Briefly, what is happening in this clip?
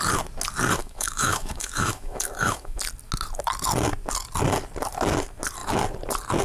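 Crunchy ring-shaped Jjanggu Churros corn snack being bitten and chewed close to a clip-on microphone.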